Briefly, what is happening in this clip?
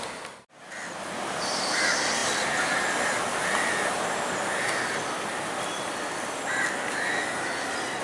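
Crows cawing repeatedly over steady background noise.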